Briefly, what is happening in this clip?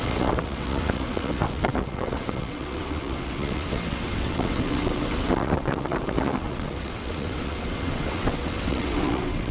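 Motorboats running at speed side by side: a steady engine drone that wavers in pitch, the rush of churned water and spray, and wind buffeting the microphone.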